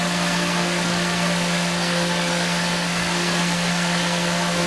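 Tormach PCNC 770 CNC mill cutting aluminium with a ShearHog face-milling cutter at 10,000 RPM on an adaptive roughing pass: a steady spindle tone with an even hiss over it.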